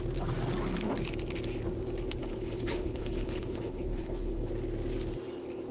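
Car idling, heard from inside the cabin as a steady low hum. A brief short sound comes about a second in, and the low rumble drops away near the end.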